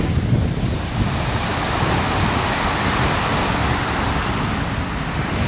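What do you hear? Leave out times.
Small surf washing onto a sand beach, with wind buffeting the microphone as a steady low rumble.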